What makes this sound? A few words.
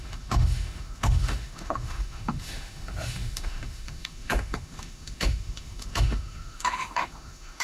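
chopping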